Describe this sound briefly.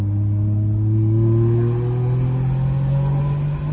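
Inside the cabin, a Dodge Stealth R/T's 3.0-litre V6 pulls under acceleration through an aftermarket downpipe, high-flow cat and Maximal single-shot exhaust, run with the silencer insert removed.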